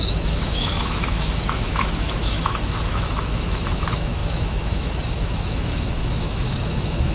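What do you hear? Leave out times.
Insects chirping in a steady chorus.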